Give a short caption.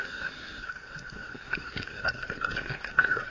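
Scuba diver's exhaled air bubbling out of the regulator, heard underwater.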